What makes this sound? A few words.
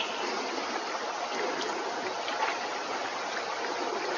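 bird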